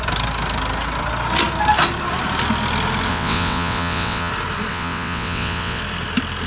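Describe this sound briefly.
Tractor engine running under load as it pulls a disc plough through dry field soil.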